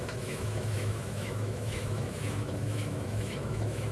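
Gas wok burner running on high flame with a steady low roar, while a wok of Chinese chives is tossed, giving short sizzling hisses about twice a second.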